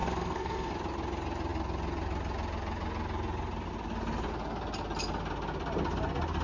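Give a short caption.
Ford 3600 tractor's three-cylinder engine running steadily at low speed as the tractor is driven slowly.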